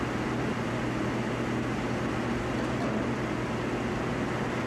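Steady mechanical hum and whir of tyre-shop machinery, with a single sharp click about two and a half seconds in and a deeper low rumble coming in near the end.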